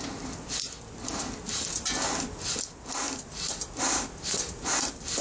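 Bee smoker's bellows being squeezed by hand: a run of short whooshing puffs of air, roughly two a second and a little irregular, fanning the smouldering fuel so the smoker keeps going.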